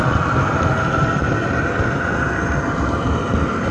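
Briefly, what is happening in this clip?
Model train rolling along the track, heard from a camera car riding in the train.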